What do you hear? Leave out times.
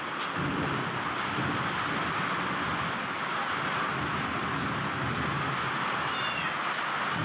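Heavy rain pouring down in a storm, a steady hiss dotted with sharp ticks of drops striking surfaces.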